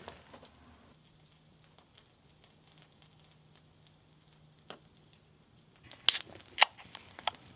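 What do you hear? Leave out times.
Wood campfire crackling.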